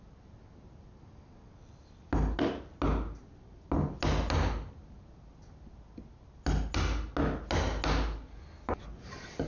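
Mallet striking a chisel to chop out dovetail waste in a softwood board: sharp blows in quick groups of three, three and six. A single knock and a short wooden clatter follow near the end as the pieces are handled.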